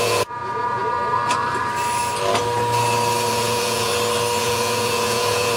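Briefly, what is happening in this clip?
Central Machinery 6-inch bench grinder running with a steady hum and whine while a flat metal part is ground against the wheel.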